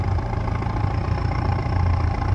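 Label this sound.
tractor engine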